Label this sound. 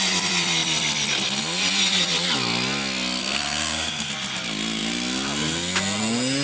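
moped engine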